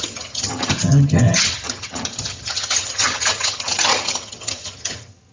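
Foil Pokémon booster pack wrapper crinkling and crackling as it is handled and torn open, a dense irregular rustle that stops just before the end.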